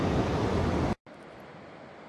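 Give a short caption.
Loud, steady rush of fast-flowing river water close by.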